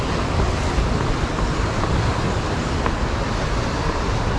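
Wind buffeting the microphone: a steady rumbling hiss with no clear pitch, with a couple of faint ticks.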